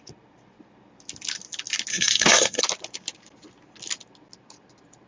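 Hands handling a stack of trading cards: a quick run of papery clicks and rustles, with one sharper knock about two and a half seconds in and a short rustle again near the end.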